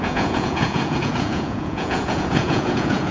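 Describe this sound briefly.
Cars of a Norfolk Southern mixed freight train, mostly tank cars, rolling past close by: a steady rumble with the clickety-clack of steel wheels on the rails.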